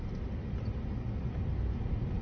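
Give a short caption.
Car driving on a paved road, heard from inside: a steady low rumble of engine and tyres.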